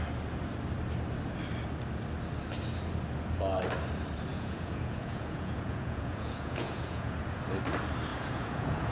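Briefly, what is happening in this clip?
Burpees on a concrete floor.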